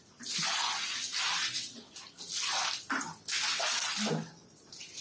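Water poured from a plastic bucket splashing onto a rough concrete floor, in several separate pours with short pauses between them.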